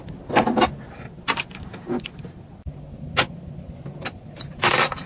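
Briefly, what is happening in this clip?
Scattered clicks, taps and brief scrapes of a steel ruler, a marker and a wooden pen blank being handled and set down on a workbench, with short scratches of a marker drawing lines.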